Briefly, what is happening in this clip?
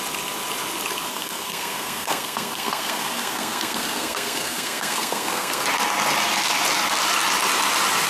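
TT-scale model BR 58 steam locomotive, newly arrived and being run in, running laps on the layout: a steady electric motor and wheel whir with light clicks from the track.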